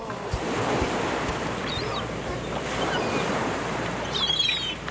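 Ocean waves and surf washing in swells, rising and easing, with a few faint bird cries over them. The singing breaks off just at the start.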